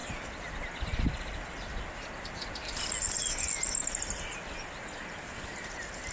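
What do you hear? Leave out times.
Small songbirds singing.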